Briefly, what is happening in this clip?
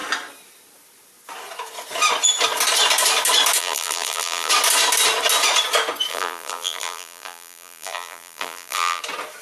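Rusty pressed-steel Tonka Mobile Clam toy crane worked by hand: its corroded winch and moving parts give two long runs of dense metal clicking and scraping, with scattered single clicks and knocks between and after.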